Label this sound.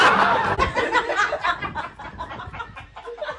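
laughter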